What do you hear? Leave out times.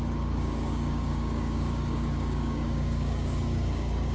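A 40-horsepower twin-cylinder gasoline engine driving a high-pressure drain jetter, running loud and steady at a constant speed.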